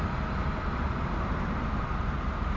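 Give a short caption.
Steady engine and road noise from inside a moving vehicle's cab at highway speed.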